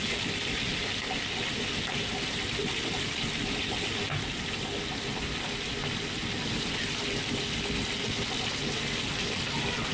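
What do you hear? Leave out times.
Chicken pieces sizzling steadily in hot oil in a frying pan, nearly done frying. A few light clicks of the spatula against the pan.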